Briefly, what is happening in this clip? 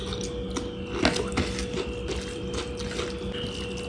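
Fingers mashing and mixing cooked rice on a plastic plate: faint, irregular soft clicks and squishes.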